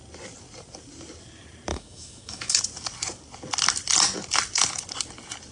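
Small plastic chip bag crinkling as it is handled: a quick run of sharp crackles about halfway in, loudest just after four seconds, following a single soft thump near two seconds.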